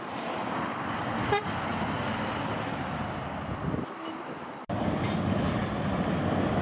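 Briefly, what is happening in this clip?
Scania R-series V8 diesel trucks on loud exhaust pipes driving past, a deep steady engine drone whose pitch swells and falls as a truck passes.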